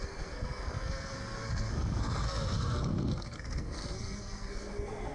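A rally car's engine revving up and down through its gears in the distance on a gravel forest stage, with a heavy rumble of wind buffeting the microphone underneath.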